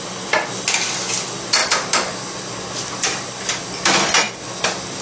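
Light, scattered clatters and knocks of kitchen dishes and utensils being handled, about a dozen in all with a quick cluster about four seconds in, over a steady ventilation hum.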